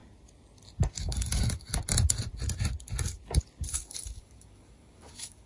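A hand-held cutter blade pressed hard through sequin fabric on a cutting mat, a rough scraping crunch with many small clicks as the blade cuts through sequins. It runs from about half a second in until past the middle, then only a few faint clicks follow.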